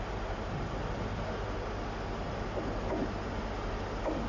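Steady low drone of a Class 43 HST power car's diesel engine idling, with train noise from an approaching Pendolino electric train. A few short, high squeaks come near the end.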